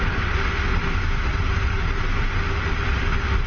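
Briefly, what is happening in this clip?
Honda motorcycle running steadily at freeway cruising speed, its engine drone mixed with constant wind rush over the microphone and a low, steady hum.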